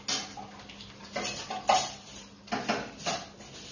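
Chopsticks and dishes clinking against ceramic bowls and plates: about half a dozen sharp, irregular clinks and scrapes.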